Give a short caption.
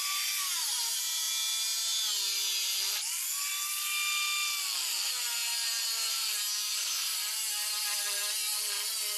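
Hand-held power tool with an abrasive cutting disc cutting through steel plate. The disc whines steadily, its pitch sinking and rising several times as the cut loads and frees the motor.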